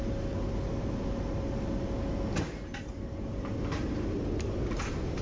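The AC-130J's four turboprop engines droning steadily inside the cabin, with a steady mid-pitched tone running through it. From about two and a half seconds in, a string of sharp metallic clanks and knocks sounds over the drone.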